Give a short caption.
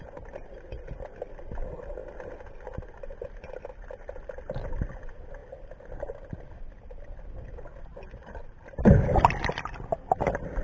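Muffled underwater sound picked up by a camera submerged in a river: water noise with knocks and a stretch of bubbling.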